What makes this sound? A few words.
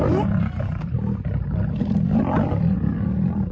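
lion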